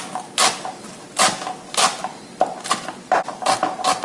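Chef's knife chopping fresh cilantro on a plastic cutting board: separate knife strikes against the board, irregular at first, then quicker in the last second.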